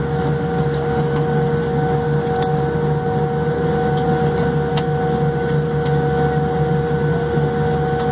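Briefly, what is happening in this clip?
Steady cabin noise inside a Boeing 787-8 airliner during taxi: the engines at idle and the air systems give a constant low hum with several steady whining tones.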